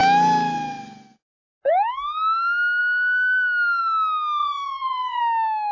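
A fire engine siren slides down in pitch and cuts off about one and a half seconds in. After a short gap a police car siren wails once: it rises quickly, then falls slowly in one long sweep.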